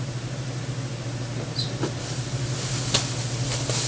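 Steady low room hum, with a few light clicks and rustles in the second half as objects are handled on a tabletop.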